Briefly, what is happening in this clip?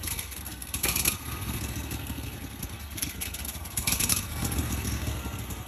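Small air-cooled twin-cylinder engine running on a test bench, its revs rising and falling as the throttle is worked by hand.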